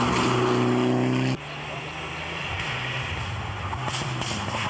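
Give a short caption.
A Mitsubishi Lancer rally car's turbocharged four-cylinder engine revving hard as it drives past on a stage. The pitch climbs and drops again and again through gear changes, and the sound cuts abruptly between separate passes.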